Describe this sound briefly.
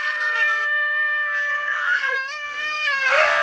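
A toddler screaming in play, in long high-pitched held screams.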